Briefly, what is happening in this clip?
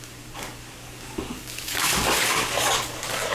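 Torn foil trading-card pack wrappers being crumpled and gathered up by hand.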